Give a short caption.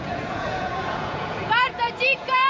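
Hubbub of crowd chatter in a large hall.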